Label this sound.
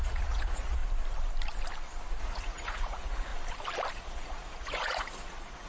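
water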